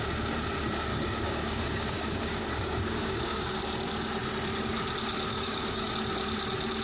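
Suzuki 70 hp fuel-injected four-stroke outboard running steadily, its cowling off and the powerhead exposed.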